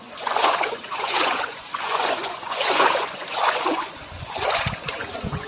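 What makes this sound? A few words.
water splashing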